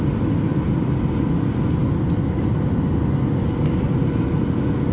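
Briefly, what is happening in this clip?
Cabin noise of a Boeing 737 MAX 8 in cruise-like flight: the steady, deep rush of airflow and the CFM LEAP-1B engines, with a faint steady hum on top, unchanging throughout.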